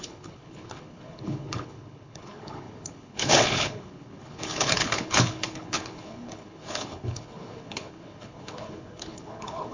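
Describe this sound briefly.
Baking paper rustling and crinkling in short bursts, with small clicks and taps, as whole sea bass are turned and brushed with sauce on a paper-lined baking dish.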